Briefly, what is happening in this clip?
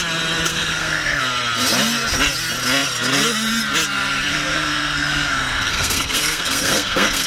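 Husqvarna TC 85 two-stroke motocross bike being ridden, its engine revving up and backing off again and again as the throttle is worked.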